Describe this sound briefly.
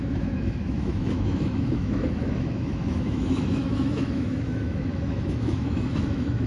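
Double-stack intermodal well cars of a CSX freight train rolling past: a loud, steady rumble of steel wheels on rail, with occasional clacks.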